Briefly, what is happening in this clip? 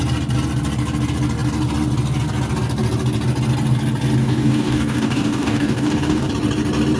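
Nitrous-equipped C5 Corvette V8 engine idling steadily.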